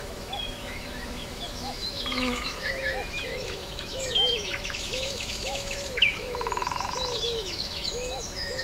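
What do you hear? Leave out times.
Birdsong from several birds.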